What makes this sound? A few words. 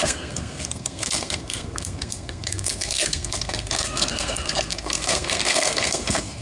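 plastic wrapper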